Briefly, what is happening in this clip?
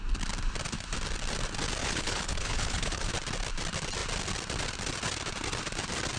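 Red Rhino 'Nuts Please!' consumer fountain firework burning: a steady rushing hiss of sparks laced with many small pops, with no whistle.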